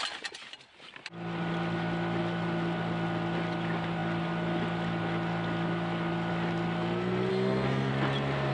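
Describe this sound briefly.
A small boat outboard motor running steadily under way.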